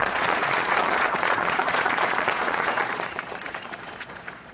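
A crowd of students applauding: dense clapping that dies away over the last two seconds.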